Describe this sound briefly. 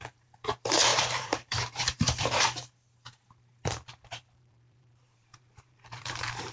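Paper packing and a cardboard box being handled and torn open: a few sharp taps.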